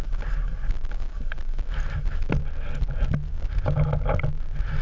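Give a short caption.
Wind buffeting an action camera's microphone, a loud, steady low rumble, with a few scattered knocks from handling or trekking poles.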